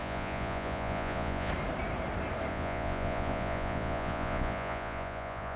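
Freight train cars rolling past on the rails: a steady rumble with a thin steady tone over it and a couple of sharp knocks.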